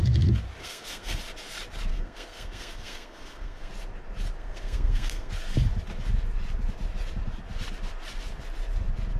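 Hands working on the parts of a Penn Senator 113H fishing reel at the bench: a sharp knock at the start, then light rubbing and many small clicks and scrapes of metal reel parts being handled.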